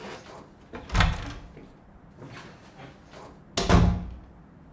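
A door being opened and shut: a dull knock about a second in, then a sharper, louder bang of the door closing nearly three seconds later.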